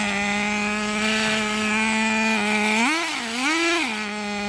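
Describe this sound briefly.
Traxxas TRX 3.3 two-stroke nitro engine of a Nitro 4-Tec 3.3 RC car running at a steady high-pitched drone, with brief throttle blips that push the pitch up and back.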